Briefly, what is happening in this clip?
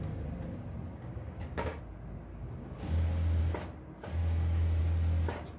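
Sewing machine motor running in short bursts, stitching a seam, with a few sharp clicks in between.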